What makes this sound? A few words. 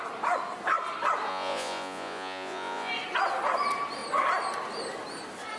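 dog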